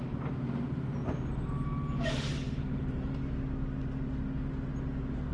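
Diesel dump truck engine running steadily, with a short hiss of air from its air brakes about two seconds in.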